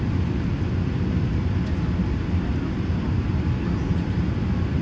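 Steady low rumble of engine and airflow noise heard inside the cabin of a Boeing 787-8 airliner descending low on its landing approach.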